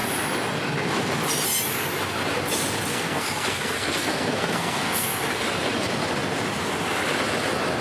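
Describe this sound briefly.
CSX double-stack intermodal train's well cars rolling past close by: a steady, loud rumble and clatter of wheels on the rails, with brief high wheel squeals now and then.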